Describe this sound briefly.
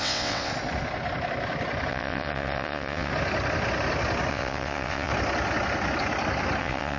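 2010 Kenworth day cab truck tractor's diesel engine idling steadily.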